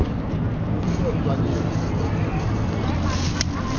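Busy pedestrian street ambience: a steady low hum under a crowd's chatter, with a short crinkle of a plastic bag being handled near the end.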